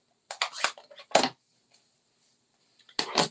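Clatter of hard plastic stamping supplies, such as a clear acrylic stamp block and an ink pad, being handled and set down on the craft mat. There is a quick run of sharp clacks about half a second in and another near the end.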